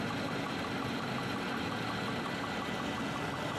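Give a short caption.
Fully automatic birthday-candle-making machine running steadily, with a fast, even rhythm from its moving mechanism.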